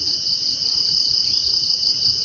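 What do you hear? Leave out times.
Night chorus of crickets: a steady, high, fast-pulsing trill that never stops, with a few faint clicks and pops scattered through it.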